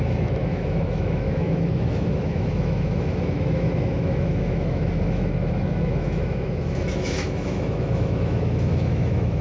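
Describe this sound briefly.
Steady engine and road rumble heard inside the cabin of a MAN A22 Euro 6 single-deck bus driving along, with a few brief knocks from the cabin.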